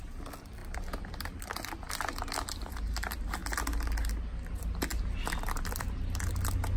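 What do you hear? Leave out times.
A cookie packet crinkling and rustling in the hand, shaken to call the dogs with the sound of food.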